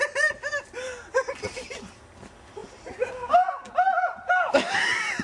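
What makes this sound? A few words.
laughter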